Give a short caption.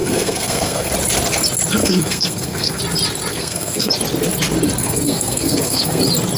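Domestic pigeons cooing softly at the loft, with short high chirps and a few faint clicks or wing flaps among them.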